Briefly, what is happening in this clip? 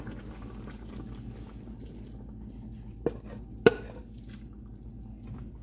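Seasoned water, cut potato and vegetables scraped from a bowl into a pot of chicken with a wooden spoon: soft pouring and dripping, with three sharp knocks against the pot rim.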